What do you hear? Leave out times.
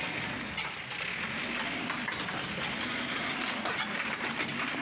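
Backhoe loader's diesel engine running steadily.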